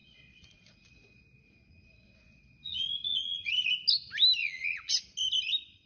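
Oriental magpie-robin (kacer) singing a burst of loud, varied whistles and sliding notes for about three seconds, starting about halfway through.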